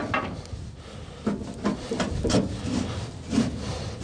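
A series of knocks and scrapes, loudest at the very start, from handling the folded ARPAL AM-120TR wood chipper while it is latched and bolted for transport.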